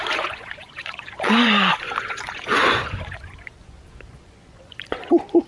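A person dunking under cold tarn water: splashing and water pouring off as he comes up, with a falling gasp. A few short, sharp breaths follow near the end as he reacts to the cold.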